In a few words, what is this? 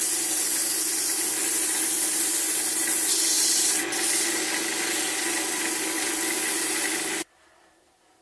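wood lathe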